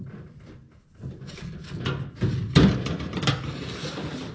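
Clinks and knocks of steel automatic-transmission parts being handled on a table: a 4L60E input drum and its snap ring being moved and set down. The knocks come thickest and loudest about two and a half seconds in.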